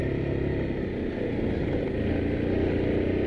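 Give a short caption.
Yamaha Grizzly 700 ATV's single-cylinder four-stroke engine running under way on a trail. The engine note rises and falls several times as the throttle changes.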